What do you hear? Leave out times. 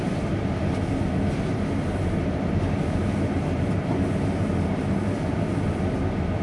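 Steady low rumble of a kitchen range-hood fan and a lit gas stove burner.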